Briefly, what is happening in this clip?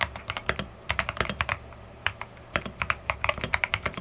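Continuous fast typing on a foam-modded Rakk Pirah mechanical keyboard with lubed Akko Jelly Black linear switches and XDA keycaps, giving a deep, thocky keystroke sound.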